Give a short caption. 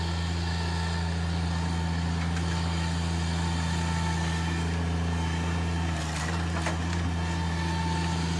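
Bobcat MT100 mini track loader's diesel engine running steadily, with a higher whine that comes and goes as the loader works. A few sharp knocks of debris are heard along the way.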